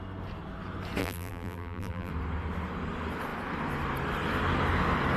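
Road traffic with a vehicle approaching on the adjacent road: a low engine hum under tyre noise that grows steadily louder over the last few seconds. A single brief click sounds about a second in.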